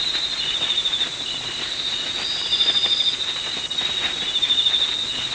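Night insects calling: a steady, high, pulsing trill with a second caller giving short chirps about three times a second.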